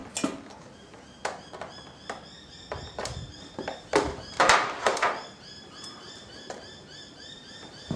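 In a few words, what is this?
gearbox parts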